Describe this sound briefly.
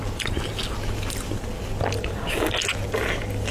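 Close-miked eating: biting, tearing and chewing tripe-wrapped minced lamb balls (du bao yang rou), with many short, irregular sharp bite and mouth noises. A steady low hum runs underneath.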